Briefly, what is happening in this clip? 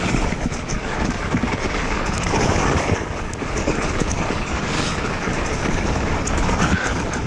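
Steady rushing noise of an e-mountain bike riding a trail of thawing snow: tyres on the wet snow, the bike's running noise and wind on the camera.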